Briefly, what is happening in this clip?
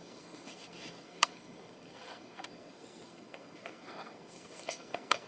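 Fingers handling plastic LEGO parts: soft scraping and rubbing on the bricks, broken by a handful of sharp little plastic clicks.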